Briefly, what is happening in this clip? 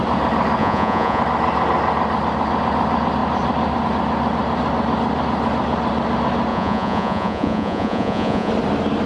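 Jelcz 120M city bus heard from inside the cabin while under way: the engine and drivetrain run steadily under road noise.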